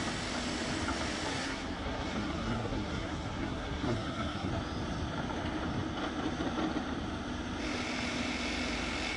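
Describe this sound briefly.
Volvo EC210B tracked excavator's diesel engine and hydraulics running steadily as it works landfill refuse.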